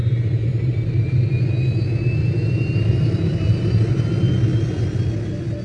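A steady engine-like rumble with a high whine that slowly rises in pitch, fading away near the end.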